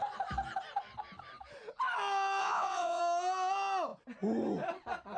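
Laughter and voices, then about two seconds in a man belts one long loud note into a vocal microphone, held steady for about two seconds before his pitch drops away.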